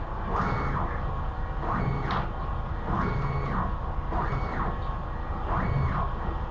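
Stepper motors of a Core XY CNC machine making a series of short jog moves, about one a second: each move is a whine that rises in pitch, holds briefly, then falls away as the carriage accelerates, runs and stops.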